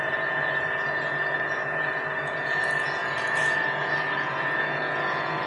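Industrial laundry machinery running: a steady hum with a constant high-pitched tone over it.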